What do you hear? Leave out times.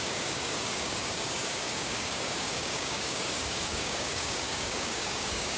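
Sherman Falls in heavy flow, water pouring down stepped rock ledges and splashing onto the rocky streambed below.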